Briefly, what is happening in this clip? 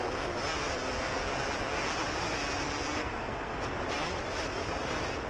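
Suzuki RM125 single-cylinder two-stroke dirt bike engine running steadily under way, with heavy wind rushing over the helmet camera's microphone.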